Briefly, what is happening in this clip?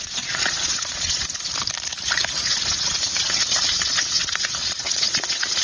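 Pieces of pig udder deep-frying in hot oil in a steel wok: a steady sizzle full of crackles and pops, with a metal ladle stirring through the oil.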